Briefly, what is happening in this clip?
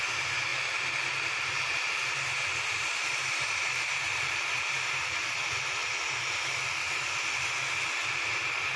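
ATR 72 airliner's turboprop engines running on the ground with the propellers turning: a steady high whine over a low hum.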